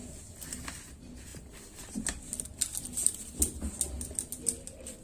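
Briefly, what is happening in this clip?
Irregular small clicks and taps of fingers and nails against a steel plate as pieces of soft maida dough are pinched off a mound.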